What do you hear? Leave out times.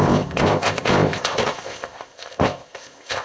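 Banging on a door.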